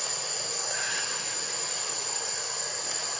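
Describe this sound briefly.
Insects droning steadily at a high pitch.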